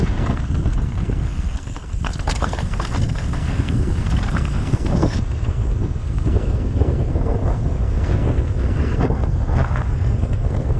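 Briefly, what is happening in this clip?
Heavy wind buffeting the action-camera microphone on a fast mountain bike descent, over a constant low rumble, with the tyres crunching over gravel and rock and frequent sharp clicks and rattles from the bike.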